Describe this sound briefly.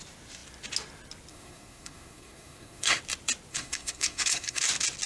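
Utility knife slicing lengthwise through a foam pool noodle.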